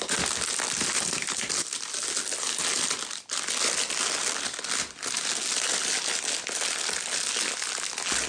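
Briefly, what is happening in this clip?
Clear plastic packaging crinkling as it is handled and slid off a rolled canvas.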